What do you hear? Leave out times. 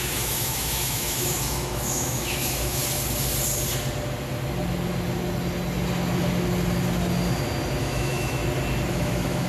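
EMAG VL-3 inverted CNC lathe running: a steady machine hum.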